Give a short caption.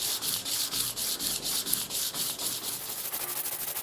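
Steel sledgehammer head being sanded, a scraping rub in quick even strokes that pauses and restarts a few times.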